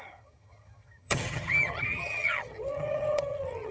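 A replica Revolutionary War field cannon fires once, about a second in: a sudden loud boom. Right after it, a flock of waterfowl on the river sets up a clamour of overlapping calls as the birds are flushed by the shot.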